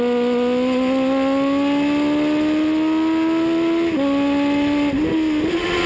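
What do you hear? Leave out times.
Legends car's Yamaha four-cylinder motorcycle engine at racing speed, heard from inside the cockpit. Its pitch climbs under acceleration, jumps abruptly at several gear changes, and slides down slowly as the car slows for corners, over steady wind and road noise.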